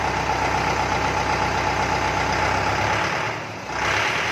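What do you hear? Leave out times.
Mahindra 4025 tractor's diesel engine idling steadily after start-up.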